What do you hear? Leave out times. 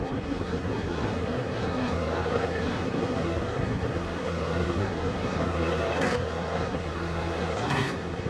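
Tracked excavator's diesel engine running steadily.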